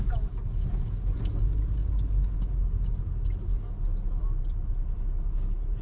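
A car driving on the road, with a steady low rumble of engine and tyres.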